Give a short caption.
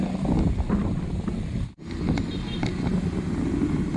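Wind rushing over a handlebar-mounted camera's microphone while riding a bicycle on a road, with motor traffic passing and snatches of indistinct voices.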